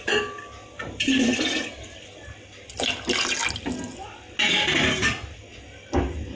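Water poured from a small steel glass into an aluminium pressure cooker of rice and moong, in several separate splashing pours, with the metal glass clinking against the cooker.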